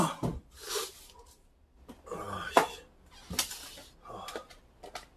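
A man's short breathy vocal sounds and mutters, with a few sharp clicks and knocks from a phone being handled in its tripod grip.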